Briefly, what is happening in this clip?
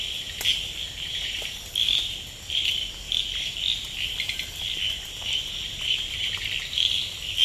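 Dense night chorus of calling animals: high-pitched and unbroken, many calls pulsing and overlapping.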